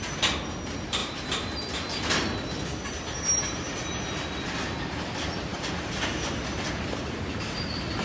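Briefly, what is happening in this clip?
Covered hopper cars of a slow freight train rolling by.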